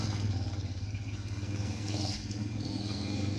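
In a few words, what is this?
engine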